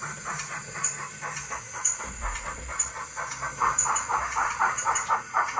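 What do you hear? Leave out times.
00 gauge model steam tank locomotive running along the track.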